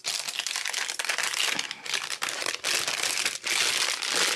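Clear plastic packaging bag crinkling as it is handled, in irregular rustling bursts with brief pauses.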